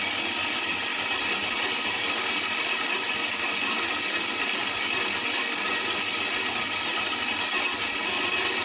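Makita 100 V two-wheel bench grinder, with a wet-grinding wheel on one side, running freely at steady speed just after being switched on: an even motor whine and whirr with no grinding contact.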